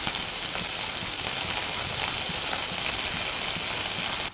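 Sliced onion, green chillies and curry leaves frying in hot oil in a non-stick kadai, giving a steady sizzle that cuts off suddenly near the end.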